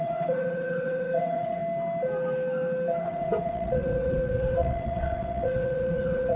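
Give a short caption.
Railway level-crossing warning alarm sounding its two-tone signal.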